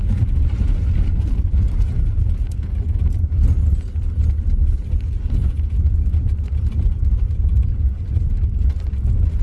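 Van engine and tyre rumble from inside the cab while driving slowly on an unpaved road: a steady, heavy low rumble, with a couple of sharp clicks near the end.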